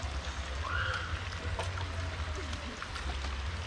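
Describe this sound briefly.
Steady rush of river water, with a low rumble of wind on the microphone.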